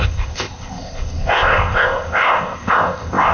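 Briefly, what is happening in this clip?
Puppy barking and yipping.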